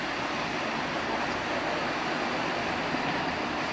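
Diesel engine of a loaded MAN tipper truck running steadily under load as the truck climbs a gravel ramp.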